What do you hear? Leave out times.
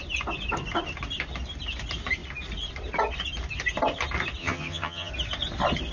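Chickens calling.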